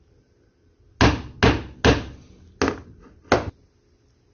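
Claw hammer striking a steel pin to start it into a distributor drive gear resting on a wooden block: five sharp taps, three in quick succession, then two more spaced out.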